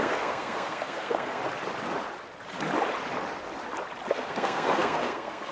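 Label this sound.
water waves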